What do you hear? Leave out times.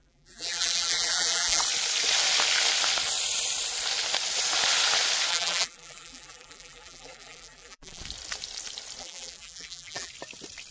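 Fish steaks frying in hot oil in a kadai: a crackling sizzle with the scrape and tap of a metal spatula turning them.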